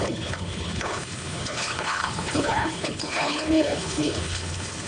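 Metal spatula stirring and scraping pieces of boiled meat around a frying pan, with short squeaky scrapes against the pan, over a steady sizzle of the meat frying in the fat it renders.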